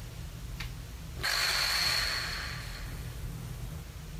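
A woman's breathy sigh about one and a half seconds in, fading out over a second or so, over a low steady background hum.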